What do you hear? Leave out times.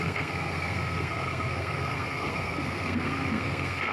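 Komatsu hydraulic excavator's diesel engine running steadily while the arm and bucket work through brush.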